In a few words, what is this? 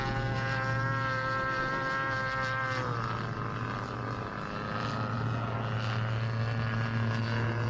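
airplane engine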